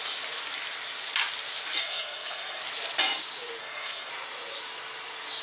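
Masala with curd sizzling and crackling in a frying pan. Two sharp metal clinks sound about two seconds apart, the spoon and then the steel lid striking the pan; the second, as the lid goes on, is the louder. A faint steady tone starts after the lid is on.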